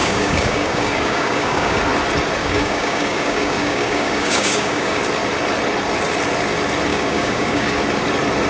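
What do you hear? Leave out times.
Swimming pool water trickling and circulating steadily over a faint steady hum, with a few light knocks.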